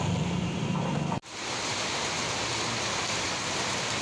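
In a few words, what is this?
rain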